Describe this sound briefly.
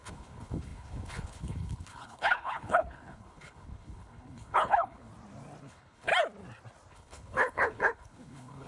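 Dogs at play barking.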